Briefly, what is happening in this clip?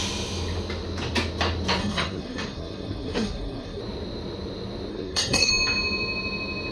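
Cab sounds of an NS SGM Sprinter electric train.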